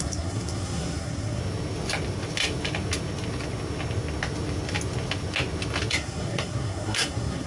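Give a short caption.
Scattered small metallic clicks and taps, about eight in all and spaced irregularly, as screws and a screwdriver are handled on the ViewSonic VG730m monitor's metal heat shield. They sound over a steady low background hum.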